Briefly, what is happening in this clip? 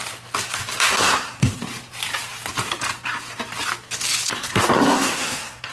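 A cardboard box being cut open with scissors and unpacked: cardboard and packaging rustling and crinkling, with scattered knocks.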